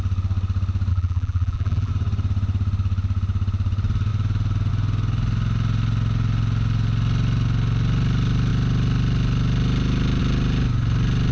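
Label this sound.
ATV engine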